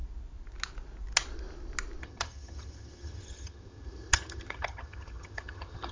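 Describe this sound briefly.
Footsteps crunching and crackling on a floor littered with fallen plaster and debris.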